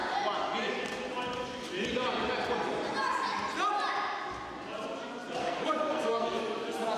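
Several voices shouting at once in a large, echoing gym hall, with a few dull thuds of blows landing.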